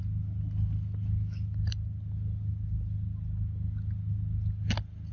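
A steady low mechanical hum, with a few sharp clicks over it, the loudest about four and a half seconds in.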